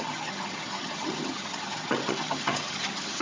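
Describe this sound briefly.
Sauce sizzling and bubbling in a frying pan over a gas flame, with a metal spoon scraping and clinking against the pan in repeated bursts as it is stirred.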